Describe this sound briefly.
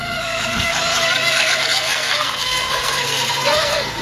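Radio-controlled hydroplane racing boats' small engines running flat out, a high whine whose pitch wavers constantly as the hulls skip over the water.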